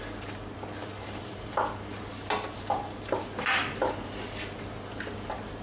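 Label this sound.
stirring spoon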